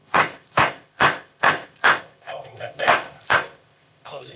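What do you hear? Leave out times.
Claw hammer knocking a cedar floor board into a tight gap: about twenty sharp wooden strikes in quick runs of three to six, with short pauses between.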